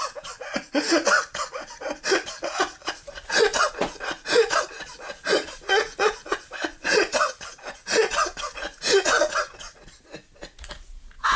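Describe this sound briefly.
A man laughing hard and long.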